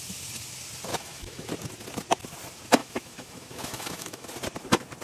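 Scattered light clicks and knocks of hand tools and bits being handled and packed into a plastic tool case, with one sharper knock about three seconds in.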